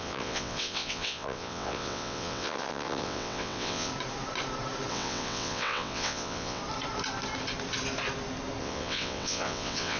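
Metal spatula blade scraping and tapping on a plastic cutting board as fish paste is spread and cut, with many irregular sharp clicks and a longer scrape about two and a half seconds in. A steady low hum runs underneath.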